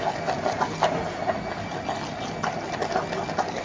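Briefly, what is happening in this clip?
Hand-held immersion (stick) blender running in a plastic beaker, blending a purée with olive oil.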